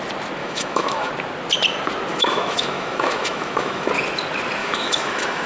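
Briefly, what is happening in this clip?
Tennis rally on a hard court: sharp pops of racket strings striking the ball.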